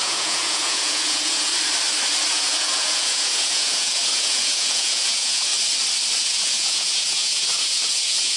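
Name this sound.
cicadas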